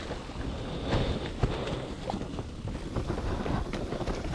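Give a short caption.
Mountain bike rolling over rocky singletrack covered in dry leaves: tyres crunching through the leaves and frame and parts rattling over rocks in quick irregular clicks and knocks, with wind noise on the microphone.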